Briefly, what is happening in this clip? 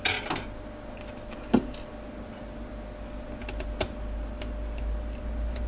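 Light clicks and taps of a Phillips screwdriver and small screws being handled against a netbook's plastic base and a desk.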